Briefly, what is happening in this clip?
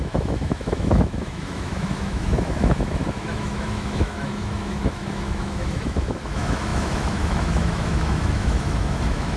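A motor vehicle's engine running steadily, with wind rushing over the microphone.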